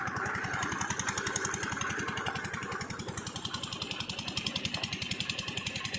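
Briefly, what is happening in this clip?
Single-cylinder diesel engine of an irrigation water pump set running steadily, with a rapid, even thumping beat.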